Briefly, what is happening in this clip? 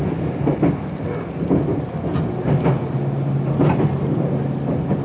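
Meitetsu μSKY limited express heard from inside the passenger car as it runs into a station.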